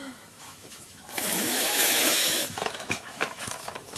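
A loud rush of handling noise for about a second and a half as the recording device is moved, then quick sharp plastic clicks and rattles as a Tomy children's game is played, getting busier toward the end.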